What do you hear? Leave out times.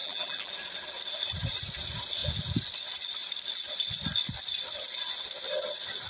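Shallow stream water running over rocks, a steady hiss.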